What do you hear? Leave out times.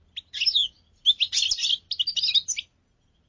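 European goldfinch singing: runs of rapid, high-pitched notes in short phrases broken by brief pauses.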